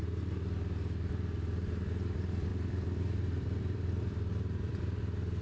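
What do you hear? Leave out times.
Kawasaki KRX side-by-side's engine running loud and steady, a low even drone while crawling slowly over a rocky trail.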